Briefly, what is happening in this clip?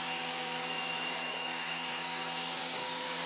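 Giraffe Tools Grandfalls electric pressure washer running while spraying, its motor and pump giving a steady whine over the hiss of the water jet.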